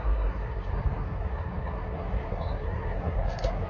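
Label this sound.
diesel locomotive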